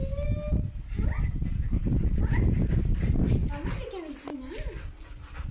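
Two pet dogs whining and yelping in excitement at feeding time, with wavering, rising cries near the start and again about four seconds in, over loud scuffling and thumping as they jump about.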